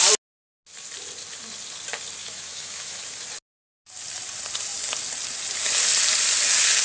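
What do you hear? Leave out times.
Pieces of fish frying in hot oil in a wok: a steady sizzle with light crackling.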